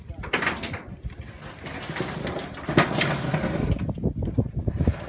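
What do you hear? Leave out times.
Coils of seismic geophone cable being handled and loaded onto a work truck.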